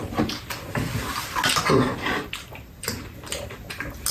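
Two people eating from shared dishes: irregular light clicks and taps of spoons and chopsticks against bowls and a metal serving tray, with wet chewing sounds in between.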